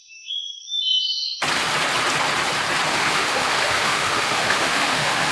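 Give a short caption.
A few short, high chirping notes.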